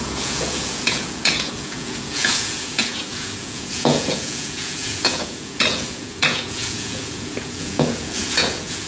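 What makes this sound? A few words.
wok stir-frying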